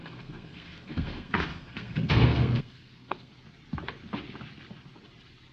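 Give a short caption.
A door and scattered knocks and shuffling noises as people leave and come into a room.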